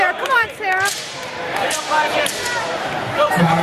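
Karate sparring strikes: sharp slaps of padded kicks and punches landing, about a second in and again near halfway, among shouting voices.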